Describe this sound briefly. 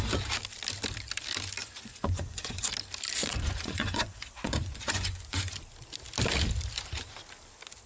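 Rotten wooden roof boards being pried up and torn out with a hammer: irregular knocks, cracks and creaks of splitting wood and pulled nails, with hammer blows.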